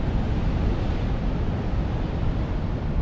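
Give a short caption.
Surf breaking and churning against the rocks below a sea cliff.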